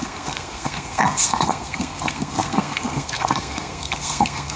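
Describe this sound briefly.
A small dog licking a man's ear and face right at the microphone: a quick, irregular run of wet licks and mouth smacks.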